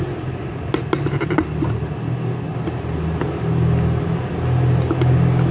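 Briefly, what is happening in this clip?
Kitchen range hood extractor fan running with a steady low hum.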